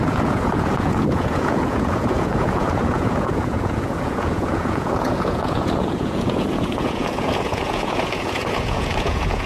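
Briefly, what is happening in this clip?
Gravel and grit crunching on a dirt road under movement, a dense rough noise full of irregular little clicks, with wind on the microphone.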